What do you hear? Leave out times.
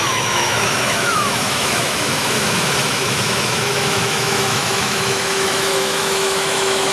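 Modified pulling tractor's engine running under load as it drags the weight-transfer sled.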